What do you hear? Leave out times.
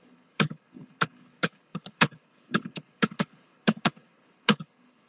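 Keystrokes on a computer keyboard: words typed in short runs of clicks with brief pauses between them, each word entered at a program's input prompt.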